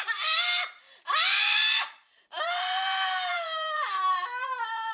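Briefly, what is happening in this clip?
A person screaming in long, high-pitched shrieks.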